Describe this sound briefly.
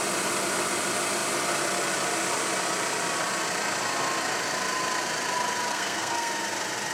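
Willis 1250 Microcut milling machine running under its 5 hp spindle motor with no cut being taken: a steady machine hum and whine.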